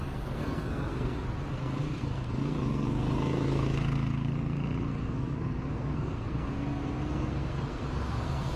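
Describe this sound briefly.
Road traffic passing on a city street: cars and motorbikes going by one after another, their engine notes swelling and fading over a steady low rumble.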